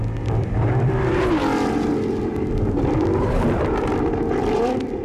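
A car engine revving, its pitch rising and falling several times, then cutting off abruptly near the end.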